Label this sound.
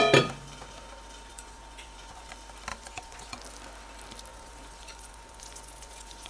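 whisk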